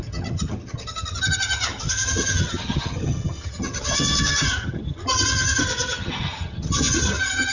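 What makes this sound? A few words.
goat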